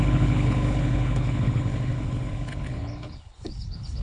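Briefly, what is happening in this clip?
Small Mercury tiller outboard motor running steadily, pushing an aluminium boat, with a few light clicks over it.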